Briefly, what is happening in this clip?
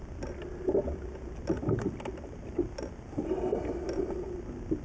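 Irregular knocks and bumps aboard a small inflatable boat at sea, a few sharp ones standing out, over a low steady rumble of wind and water.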